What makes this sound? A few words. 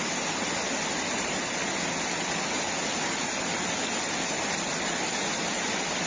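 waterfall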